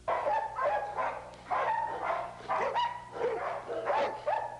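Bouvier des Flandres barking repeatedly, about two to three short barks a second.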